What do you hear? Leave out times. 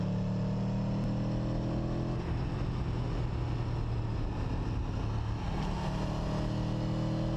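Aprilia Tuono V4 1100 RR's 65-degree V4 engine pulling through the gears under way, its revs climbing and dropping back several times as the rider shifts, heard from the rider's seat with wind noise on the microphone.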